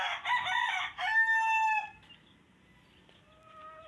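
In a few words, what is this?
rooster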